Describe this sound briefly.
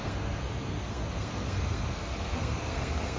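Road traffic going by on a city street, a steady rumble of engines and tyres. One vehicle passes close.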